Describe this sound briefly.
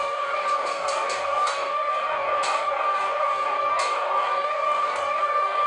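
Telescope mount's slewing motors whining as the telescope swings to a new position.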